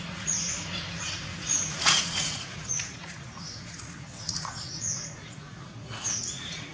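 Short, high-pitched animal chirps, about seven of them at irregular intervals, over a steady low hum. There is a brief rustle about one and a half seconds in.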